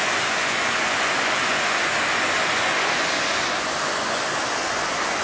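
Fast-flowing floodwater rushing and churning down a flooded street, a loud, steady rush of water. It shifts slightly and gets a little quieter about three and a half seconds in.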